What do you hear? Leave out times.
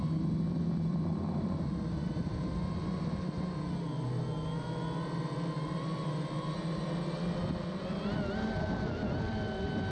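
DJI Phantom 1 quadcopter's electric motors and propellers running, heard from a camera mounted on the drone.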